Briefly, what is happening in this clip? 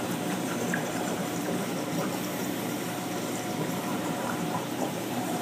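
Steady bubbling and trickling water of a running saltwater reef aquarium, with a faint steady hum under it and a few small clicks.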